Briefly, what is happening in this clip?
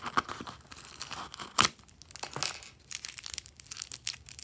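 A small plastic packet of slime add-ins crinkling and rustling as it is handled and torn open, in irregular bursts of crackling.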